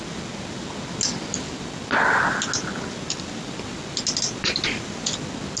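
A few faint computer keyboard keystrokes, scattered and irregular, with a small cluster near the end, against near silence.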